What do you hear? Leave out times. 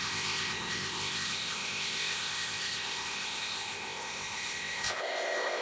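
1997 Kirby G5 upright vacuum cleaner with a metal fan running steadily, a high whine over a low hum.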